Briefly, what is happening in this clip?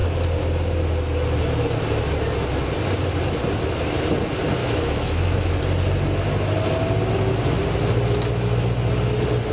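Volvo B5LH diesel-electric hybrid double-decker bus heard from inside the cabin while under way: a steady drivetrain hum with a thin whine, road noise and body rattle.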